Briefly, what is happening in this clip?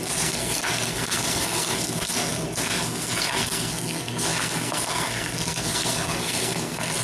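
Gloved hand mixing a wet mutton marinade of yogurt, spices and crushed fried onions in an aluminium pot: an uneven run of wet mixing strokes.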